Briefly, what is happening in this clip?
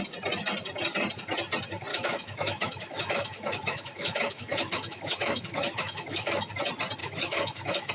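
Automatic chain-making machine running continuously, its mechanism clattering in a fast, steady rhythm of sharp clicks as it forms chain links from wire.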